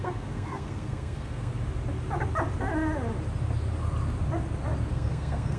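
Puppies whimpering in short, high whines: a few near the start and a cluster of them about two to two and a half seconds in, over a low steady hum.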